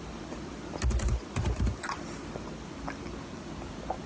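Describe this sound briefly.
A mouthful of cornstarch being chewed: faint, scattered clicks and crunches at irregular intervals.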